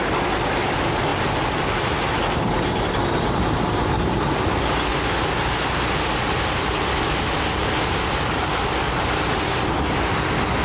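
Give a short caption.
Racing kart engine running hard at speed, loud and steady over a dense rush of noise, its note shifting only a little.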